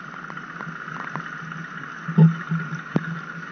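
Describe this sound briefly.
Underwater sound heard through a camera's waterproof housing: a steady high hum over a low drone, with scattered clicks and knocks.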